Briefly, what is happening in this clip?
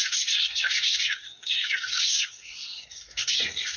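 Budgerigars chattering and chirping in quick, overlapping runs, broken by a few short pauses.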